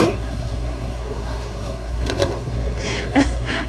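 A steady low hum in the background, with a few light clicks and knocks as small lidded glass jars are handled; a woman's voice is heard briefly near the end.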